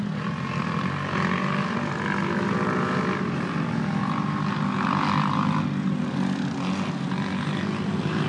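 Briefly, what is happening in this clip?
Steady hum of a camera drone's propellers, with the engines of off-road race vehicles running underneath and shifting in pitch now and then.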